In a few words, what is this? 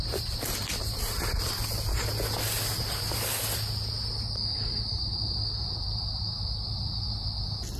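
insects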